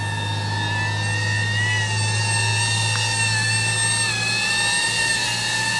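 DJI Avata FPV drone hovering close by, its motors and propellers giving a steady high whine in several tones that waver slightly, over a steady low hum.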